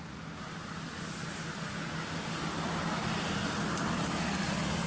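A motor vehicle's engine running and growing steadily louder over a rushing noise, with one brief click about four seconds in.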